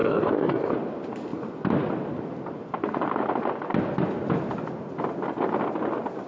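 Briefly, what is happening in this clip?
Fireworks display heard from a distance: aerial shells bursting in many sharp bangs at irregular intervals.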